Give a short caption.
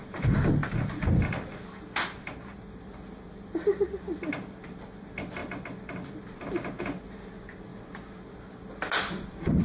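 Scattered sharp claps, slaps and knocks from hands and bare feet on a stage.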